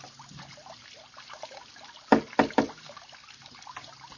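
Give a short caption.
Machete chopping a bamboo pole.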